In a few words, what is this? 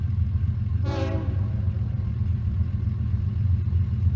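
train horn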